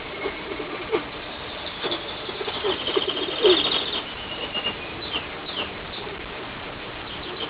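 Tippler pigeons cooing: short low calls, several in the first half, with a few high chirps from other birds about halfway through, over a steady background hiss.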